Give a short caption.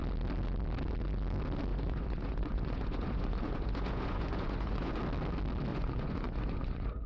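Heavy wind buffeting on an action camera's microphone, mixed with the rattle of a mountain bike rolling fast over a gravel track on a descent.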